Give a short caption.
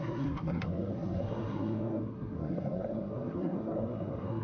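Turbocharged 2.0-litre four-cylinder (K20C1) of a tuned 2021 Honda Accord 2.0T accelerating, heard inside the cabin.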